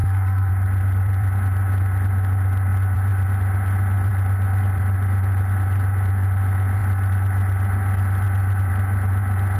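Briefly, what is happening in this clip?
Hughes 269B light helicopter heard from inside its cockpit.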